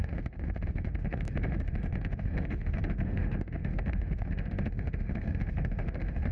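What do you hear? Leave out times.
Power Wheels ride-on toy car driving steadily across asphalt: a constant whine from its motors and gearbox over the rumble of its wheels on the pavement.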